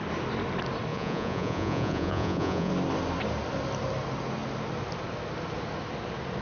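A motor vehicle's engine hum swells and fades about halfway through, over a steady background hum. A few small clicks of eating and drinking sound at the table.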